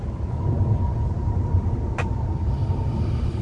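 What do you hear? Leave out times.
Steady low rumble of distant motor vehicles.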